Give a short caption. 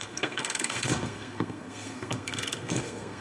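Ratchet head of a torque wrench clicking in quick runs as the hex-bit bolts of a chainsaw crankcase are tightened a little at a time toward their torque of 8 newton metres, with a few short pauses between runs.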